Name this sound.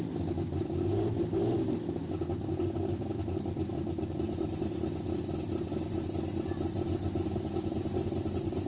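tractor engine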